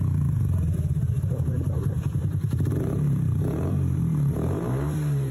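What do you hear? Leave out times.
Motorcycle engine running through a newly fitted aftermarket exhaust, idling with a fast pulsing beat.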